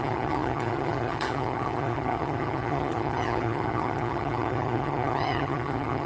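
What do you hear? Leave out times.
Female orange tabby cat giving short meows, each rising and falling in pitch.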